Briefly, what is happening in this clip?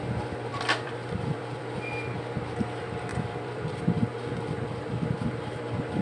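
Steady low motor hum.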